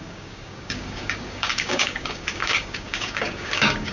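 Kitchen handling clatter: a quick, irregular run of light clicks and knocks, with the loudest knock about three and a half seconds in as a ceramic baking dish is set down on a gas stove's grate.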